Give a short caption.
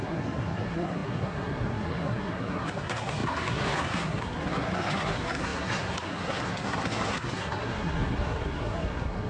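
Wind buffeting an action-camera microphone, a steady rumbling noise.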